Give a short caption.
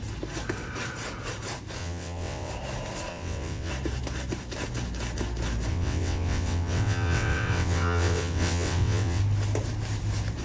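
Boar-bristle shaving brush working shaving-soap lather onto a stubbled face: faint, continuous bristly rubbing.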